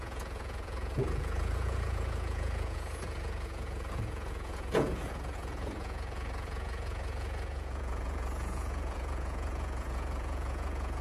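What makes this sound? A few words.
tractor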